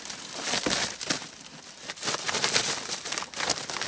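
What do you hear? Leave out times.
Plastic bag crinkling and rustling as it is handled and packed into a plastic sled, with sharp clicks and knocks.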